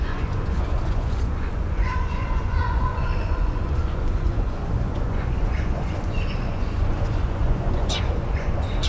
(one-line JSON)
{"title": "Bruno-Apitz-Straße, Berlin Buch - building block, inner yard, early evening ambience", "date": "2021-09-05 19:30:00", "description": "Berlin Buch, inner yard between building blocks, domestic sounds on a Sunday early evening in late Summer\n(Sony PCM D50, Primo EM172)", "latitude": "52.63", "longitude": "13.49", "altitude": "59", "timezone": "Europe/Berlin"}